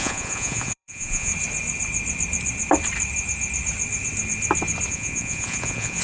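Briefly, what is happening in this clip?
Crickets trilling steadily at night, a high fast-pulsing chirr at two pitches, with a few sharp knocks over it.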